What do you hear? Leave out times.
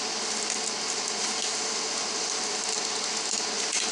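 Steady hiss and faint hum of room noise.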